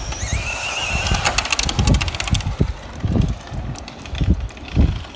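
Electric RC drag car's motor whining and rising in pitch as it accelerates away, followed by a quick run of rapid ticks and some irregular low rumbling.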